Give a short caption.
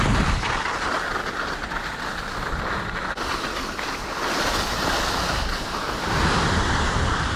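Wind buffeting a camera microphone while skiing downhill, rumbling in gusts, over the steady hiss and scrape of skis running on packed snow.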